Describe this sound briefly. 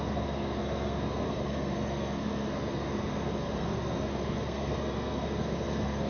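Steady mechanical drone of running engines, with an even hiss over it that stays the same throughout.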